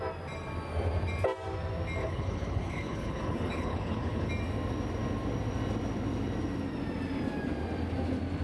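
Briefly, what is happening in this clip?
A train running by with a steady low rumble and high, wavering wheel squeal.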